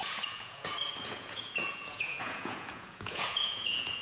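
Badminton doubles rally: sharp racket strikes on the shuttlecock mixed with quick footsteps and many short, high shoe squeaks on the court floor.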